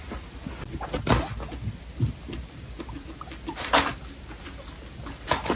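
A few short, sudden noises from two guinea pigs squaring off for dominance, the loudest about three and a half seconds in, over a low steady room hum.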